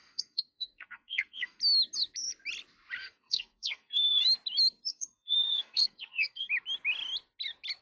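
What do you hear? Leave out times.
Oriental magpie-robin singing: a long run of quick, varied high whistles and chirps with short pauses between phrases.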